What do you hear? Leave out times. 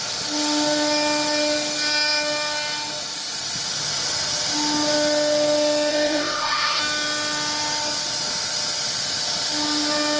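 CNC router spindle cutting into a wooden board, a steady high hiss from the cutter.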